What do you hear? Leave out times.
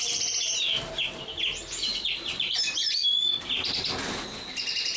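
Common linnet singing.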